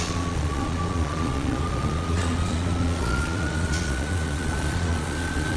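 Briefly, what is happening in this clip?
Commercial kitchen ambience: a steady low rumble of the extraction hood fans and cooking burners.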